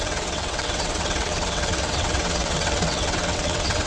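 A vehicle engine idling steadily, with a constant low hum.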